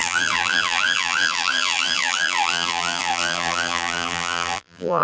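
Police car siren on the rapid yelp setting, about three rising-and-falling sweeps a second; it cuts off suddenly about four and a half seconds in, and a voice follows.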